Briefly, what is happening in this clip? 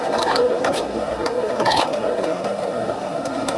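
Scattered light clicks and scrapes of a hand screwdriver working the wire terminals of a consumer unit, over a steady hum.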